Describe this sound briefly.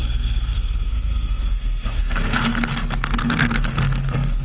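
Motorboat at speed, heard from a camera on an arm just above the water: a steady low engine rumble with rushing water and spray.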